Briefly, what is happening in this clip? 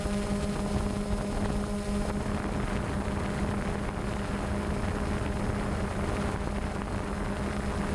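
DJI Phantom quadcopter's motors and propellers humming steadily, heard from its onboard camera, with wind rushing over the microphone.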